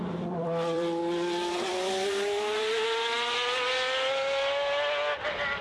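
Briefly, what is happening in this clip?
The V12 engine of a 1999 BMW V12 LMR Le Mans prototype.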